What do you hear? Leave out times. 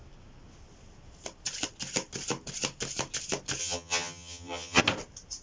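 A deck of cards being shuffled by hand.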